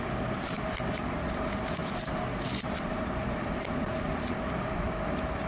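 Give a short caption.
Plastic LEGO Technic parts clicking and snapping as a LEGO butterfly knife is put together and handled. The clicks are scattered.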